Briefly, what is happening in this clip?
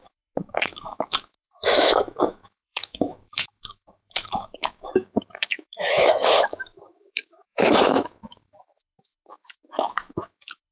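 A person chewing and crunching a meal of fried silkworms and rice, eaten by hand: irregular crunches, wet mouth clicks and smacks, with a few louder bursts.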